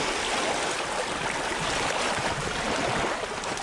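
Shallow sea water washing over a rocky limestone shoreline, a steady hiss without a break.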